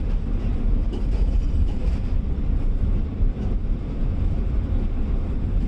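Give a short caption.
Loud, steady drone of a KSRTC ordinary bus's diesel engine and road noise, heard from inside the front cabin beside the driver while the bus cruises along a highway.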